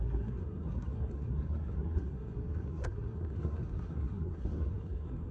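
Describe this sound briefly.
Car cabin noise from a passenger seat: a steady low rumble of the car driving on the road.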